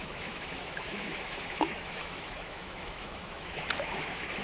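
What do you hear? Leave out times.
The Najerilla river flowing: a steady rush of running water, with a few brief sharp clicks or splashes now and then.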